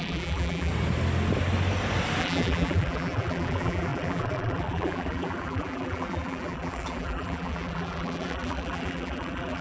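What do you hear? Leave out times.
City transit buses in street traffic.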